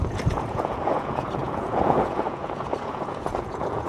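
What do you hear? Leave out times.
Riding noise of an electric bike: a steady rush of tyres rolling on the path, with scattered small knocks and rattles.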